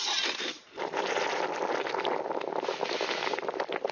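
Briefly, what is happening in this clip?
Wooden spoon scraping and knocking in an aluminium pot of dry flour, in irregular strokes.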